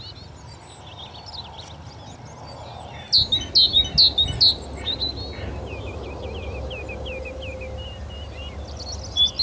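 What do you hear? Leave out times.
Small songbirds singing.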